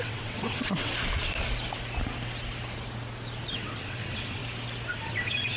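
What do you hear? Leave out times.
Young kittens mewing faintly a few times.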